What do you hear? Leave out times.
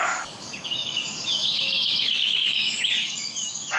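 Bird chorus: many birds chirping and twittering.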